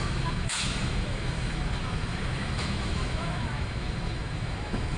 左營區果峰里, Kaohsiung City - In the bazaars and markets
In the bazaars and markets within the community, Traffic Sound, The weather is very hot